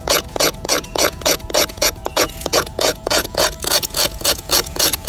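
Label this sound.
knife scraping wood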